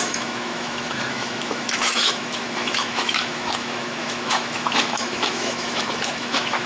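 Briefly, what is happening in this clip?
A person eating beef stir fry: chewing, with scattered sharp clicks of a metal fork against a ceramic plate, over a steady low hum.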